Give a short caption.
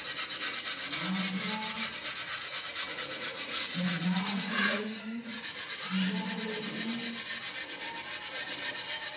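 Steel wool scrubbing cleaning paste hard over the flat metal face of a tawa griddle: a continuous scratchy scrubbing of back-and-forth strokes, pressed down with a lot of force.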